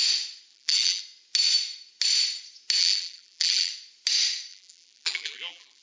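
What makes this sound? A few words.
hammer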